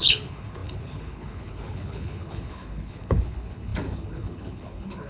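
A budgerigar gives one short, high chirp that falls in pitch, right at the start. About halfway through come two knocks, half a second apart, over a low steady hum.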